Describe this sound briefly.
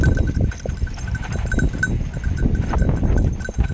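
Mountain bike ridden fast down a rocky dirt trail: a continuous rumble of wind and tyres, with constant knocking and rattling of the bike over rocks and ruts. A steady high ringing tone runs throughout.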